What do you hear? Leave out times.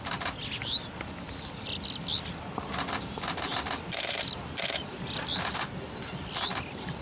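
Open-field ambience: a steady high insect whine with scattered short bird chirps and occasional clicks.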